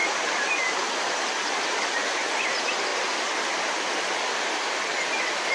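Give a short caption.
Shallow mountain creek rushing over rocks and boulders: a steady, unbroken rush of running water.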